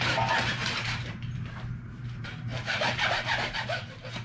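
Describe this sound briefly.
Hacksaw cutting through PVC pipe with fast back-and-forth strokes. It comes in several spells.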